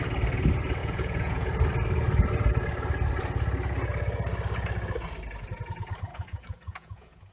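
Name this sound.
engine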